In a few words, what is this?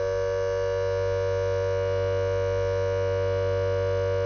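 air raid siren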